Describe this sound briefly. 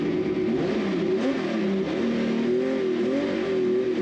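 The hand-built 6-litre naturally aspirated V12 of a land-speed lakester on a full-throttle run, heard from inside the cockpit.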